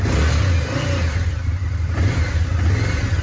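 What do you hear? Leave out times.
Indian FTR1200's V-twin engine revved in repeated throttle blips while the bike stands still.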